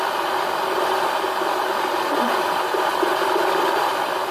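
Several fidget spinners spinning together on a hard floor, a steady whirring from their bearings.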